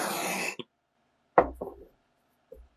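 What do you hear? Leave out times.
Handheld gas torch flame hissing steadily as it heats a seized slotted screw in a Singer 1904 sewing machine's cast-iron body to free it.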